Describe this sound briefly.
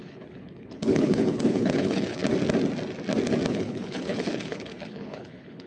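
Fireworks display: rapid volleys of aerial shell bursts and crackling.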